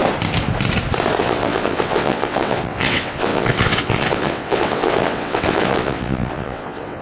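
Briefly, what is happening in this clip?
A 105-shot compact firework cake, Castle and King GPH2081, firing: dense volleys of launch shots and bangs in rapid succession.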